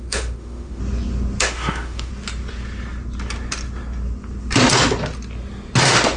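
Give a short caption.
Torque wrench on an Allen socket, ratcheting and clicking in short bursts as the foot peg mount bolts are tightened to 25–35 ft-lbs.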